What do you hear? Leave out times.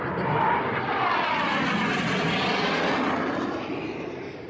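Jet aircraft of an aerobatic display team passing over.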